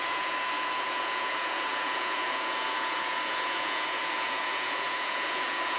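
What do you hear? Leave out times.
Steady cockpit noise of a Tu-22 bomber in flight: an even rush of air and jet engine noise with a steady high whine, unchanging throughout.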